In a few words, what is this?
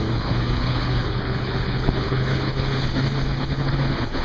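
car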